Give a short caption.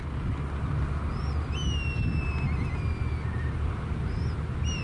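Black kite calling in flight: two long, high, descending whistles, each trailing off into a wavering quaver.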